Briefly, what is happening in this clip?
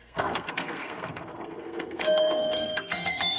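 Electromechanical pinball machine coming to life.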